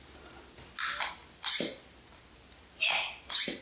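Plastic hand pump of a pump-up Nerf air-tank blaster worked through two strokes, giving four short hisses of air in two pairs. It is the air-leak sound of the pump, which the owner puts down to air escaping past the seal through the pump head's overpressure relief valve.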